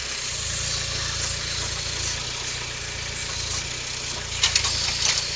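Engine of a small Vlčnovjan 4x4 garden tractor running steadily as it powers a rear-mounted backhoe digging soil, with a few sharp knocks about four and a half seconds in.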